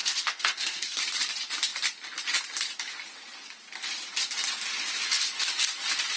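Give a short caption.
Plastic bag of rabbit feed pellets crinkling and rustling.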